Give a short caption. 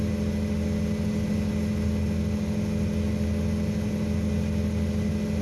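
Helicopter heard from inside the cabin.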